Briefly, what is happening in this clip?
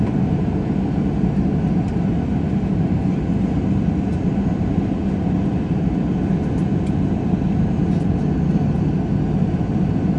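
Steady cabin noise of a Boeing 737-800 on the ground, its CFM56-7B turbofan engines idling as it taxis, heard from inside the passenger cabin. An even low hum with no change in level.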